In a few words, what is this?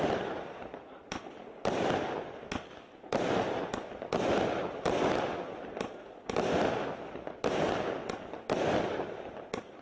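firework cake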